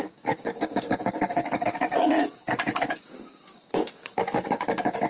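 Scissors cutting through cloth: a rapid run of short crunching snips, with a brief pause about three seconds in before the cutting resumes.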